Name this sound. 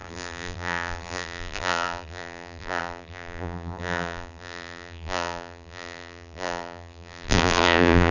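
breathing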